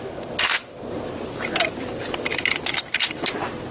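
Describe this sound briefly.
Steel targets clanging and ringing just after a shotgun shot.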